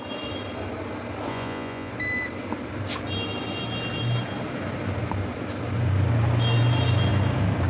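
Steady background noise with a low hum that grows louder near the end, a short high beep about two seconds in, and faint high steady tones that come and go.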